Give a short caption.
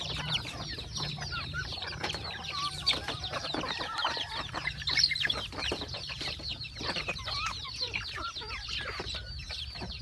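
A flock of chickens feeding: hens clucking on and off while chicks peep continuously in short, high chirps.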